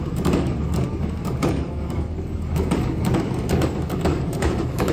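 Loader's diesel engine running steadily while chopped fodder beet tips out of its bucket onto the feed passage, with irregular clattering knocks throughout.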